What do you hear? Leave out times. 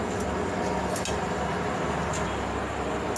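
Whole spices (bay leaves, black peppercorns and shahi jeera) going into hot oil in a steel pot.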